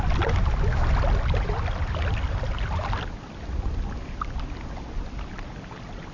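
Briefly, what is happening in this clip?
Small waves lapping and splashing at a lake's edge, with wind rumbling on the microphone.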